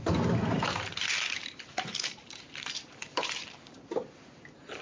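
A desk drawer is pulled open and rummaged through with a rustling, scraping clatter, followed by a few light clicks and knocks as a small pill bottle is taken out and set on the desk.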